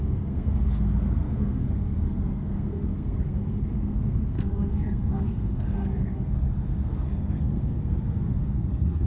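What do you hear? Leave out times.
Steady low rumble of road and engine noise heard from inside the cabin of a moving passenger van.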